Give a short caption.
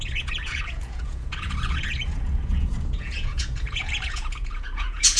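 Budgerigar chattering in bursts of rapid, scratchy clicking notes.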